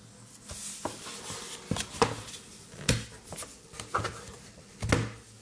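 Plastic extension lead with a USB-C charger plugged into it being handled and set down on a desk: a string of knocks and rubbing, the loudest knocks about one and a half, two and a half and four and a half seconds in, over a faint steady hum.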